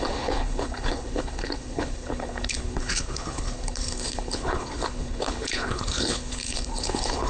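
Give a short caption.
Close-miked eating sounds: biting and chewing crispy fried pork, with many short crunching crackles and wet chewing.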